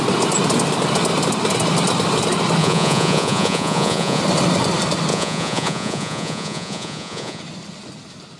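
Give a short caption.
Miniature railway passenger train passing close by.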